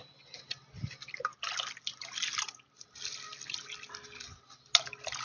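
Water scooped from a bucket with a small plastic mug and poured onto the soil of potted plants, in a few short pours with gaps between them. A sharp knock sounds near the end.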